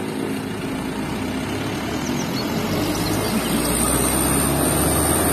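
Loaded light diesel dump truck driving past: a steady engine drone with tyre noise on the road, swelling slightly toward the end.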